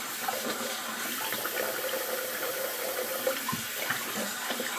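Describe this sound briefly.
Water tap running steadily into a bathroom sink.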